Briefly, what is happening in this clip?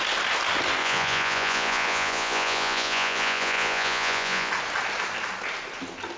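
Audience applause.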